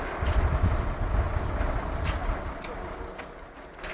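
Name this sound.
wind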